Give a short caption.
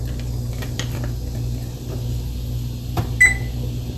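Finely chopped onions and habanero pepper sizzling softly in hot oil in a pot, with a few light clicks of a spoon.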